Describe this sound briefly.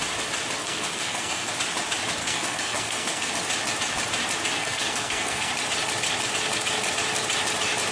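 SUNHOPE 518TH paper-bag flat handle making unit running: a steady mechanical clatter with rapid, even ticking and a faint steady hum, growing a little louder as it goes.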